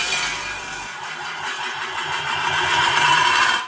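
A sudden crash of something dropped, then a long ringing, rattling decay as it settles. The decay cuts off abruptly near the end.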